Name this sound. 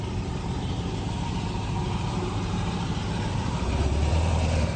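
car exhaust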